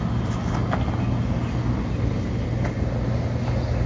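Steady low motor hum, with a few faint clicks.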